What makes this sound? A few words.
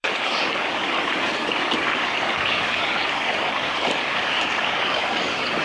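stream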